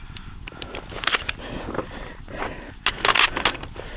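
Handling noise on a small camera being picked up and moved: scattered crackling and scraping rubs, with a loud flurry of sharp knocks about three seconds in.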